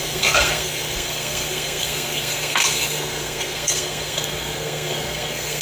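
A cooking spatula clinks against a metal pot a few times: once about half a second in, again about two and a half seconds in, and twice near the end as stirring begins. A steady low hum runs underneath.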